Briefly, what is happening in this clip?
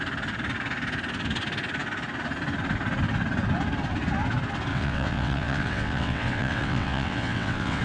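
A miniature ride-on park railway train running on its track.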